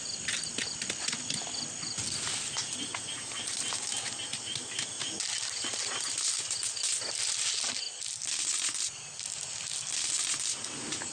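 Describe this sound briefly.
River pebbles clicking and knocking against one another and scraping over gritty ground as they are set by hand, in quick irregular strikes with a few longer scrapes. Insects trill steadily behind.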